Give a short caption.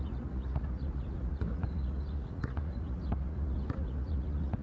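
Basketball bouncing on a hard outdoor court, dribbled in irregular runs of sharp bounces, over a steady low rumble.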